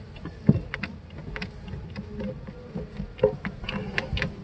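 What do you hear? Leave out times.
Scattered clicks and knocks of a metal syrup feeder can being worked loose from a tight-fitting plastic bee package.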